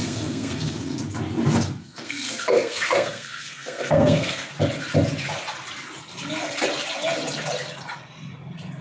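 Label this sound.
water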